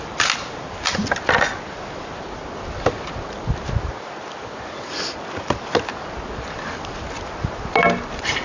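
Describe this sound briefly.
Hatchet splitting kindling on a wooden chopping stump: irregular sharp wooden knocks and cracks as the blade is driven into the log and pieces split off.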